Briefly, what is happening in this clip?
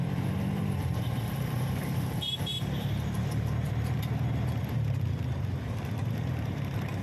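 Auto rickshaw's small engine running under way.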